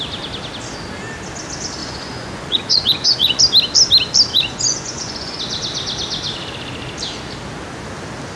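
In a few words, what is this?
songbird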